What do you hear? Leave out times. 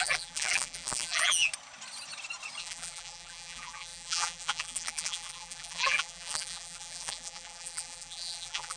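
Short clicks and knocks of the air gun's metal parts being handled and worked by hand.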